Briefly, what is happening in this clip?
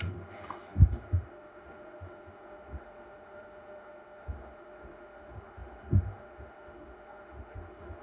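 Steady electrical hum under a few soft low thumps and faint clicks from a stylus writing on a tablet.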